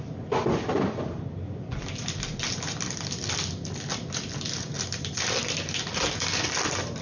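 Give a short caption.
Foil wrapper of a Panini Prizm Draft Picks trading-card pack crinkling and tearing as it is handled and opened.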